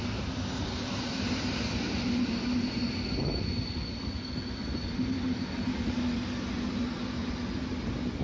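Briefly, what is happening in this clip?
Two coupled EN71 electric multiple units running along the track.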